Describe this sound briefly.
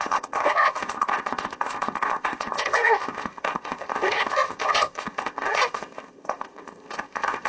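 Ratchet wrench with a 1/2 inch socket clicking in quick runs as it is worked back and forth, tightening a Swage-It hand swaging tool to crimp a sleeve onto stainless lifeline wire. A few short, wavering squeals are mixed in.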